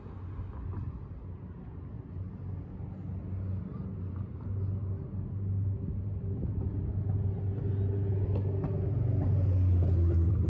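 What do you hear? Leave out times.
Street traffic.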